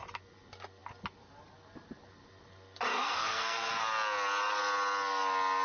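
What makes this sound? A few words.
jigsaw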